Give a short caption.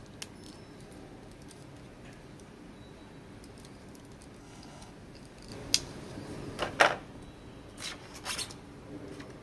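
Sparse small clicks and taps of a boxed collectible figure and its plastic packaging being handled.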